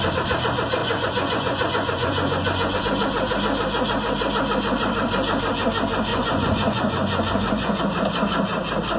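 Chevy S10 pickup's starter cranking the engine in a steady, even rhythm for the whole stretch without it ever catching: the engine is being fed only gasoline vapor from a homemade fuel vaporizer through a duct-taped intake, which the owner suspects is not sealed well enough to pull in enough vapor.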